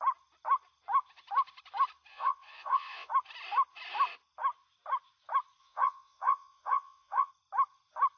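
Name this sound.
waterhen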